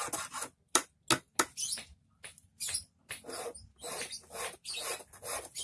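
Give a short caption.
Small hand file rasping back and forth across the tip of a thin metal wire for an eel hook, which rests on a wooden block, in a long run of quick strokes.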